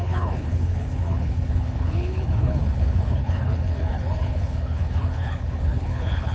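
Corvette V8 engines running steadily at low speed as the cars roll past in a slow procession, with faint crowd chatter over them.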